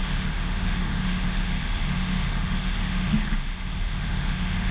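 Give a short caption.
Harley-Davidson Dyna Fat Bob's V-twin engine running steadily at highway speed, mixed with wind and road noise.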